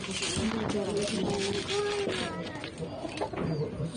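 A dove cooing: low, drawn-out coos.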